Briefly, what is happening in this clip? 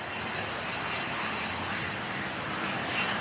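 Airbus A300F4-605R freighter's twin jet engines on low final approach and landing: a loud, steady jet noise.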